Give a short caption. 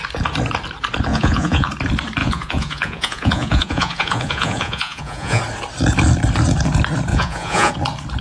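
A dog lapping milk from a bowl: a quick, continuous run of wet lapping clicks mixed with heavy nose breathing.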